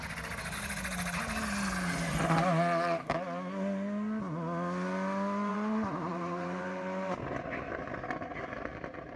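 Rally car accelerating hard, engine pitch climbing and then dropping sharply at each upshift, three shifts about a second and a half apart, with one sharp crack just before them. After the last shift the engine fades away.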